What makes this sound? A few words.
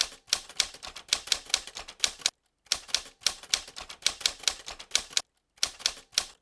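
typewriter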